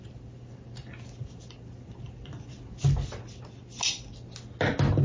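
Steel Wera hex keys clicking and rattling against each other as a long key is pulled out of the set's rubber clip holder. There are a few short metallic clicks, the sharpest about four seconds in.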